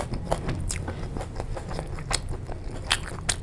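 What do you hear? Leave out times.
A person chewing and biting food close to the microphone, with many sharp, irregular clicks through it.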